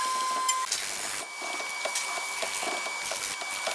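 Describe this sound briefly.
Hollow-chisel mortising machine running and plunging its square chisel into hardwood: a steady high whine with many irregular knocks and crunches as the chips are cut out.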